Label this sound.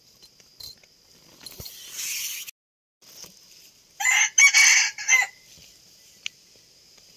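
rooster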